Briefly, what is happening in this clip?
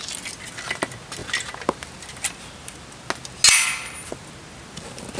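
Scattered light knocks and rustles.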